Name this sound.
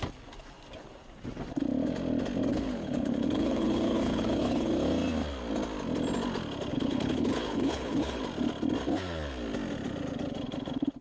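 dirt bike engine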